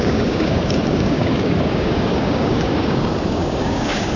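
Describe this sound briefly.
Surf washing around in shallow water, a steady rushing noise with wind on the microphone, and a few faint clicks through it.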